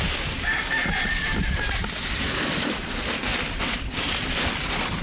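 Open wood cooking fire crackling and hissing under a pot, with scattered pops, a low rumble, and a brief thin whistle starting about a second in.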